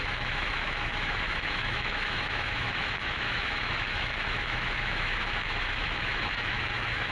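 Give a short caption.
Steady hiss with a faint low hum on the Friendship 7 capsule's voice communications recording, the channel open but with no voices during a lull in the radio chatter.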